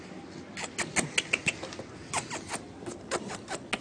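A Staffordshire bull terrier making quick, irregular small clicks in short clusters, starting about a second in: the sound of it chewing a Bullymax chew or of its claws on the tiles.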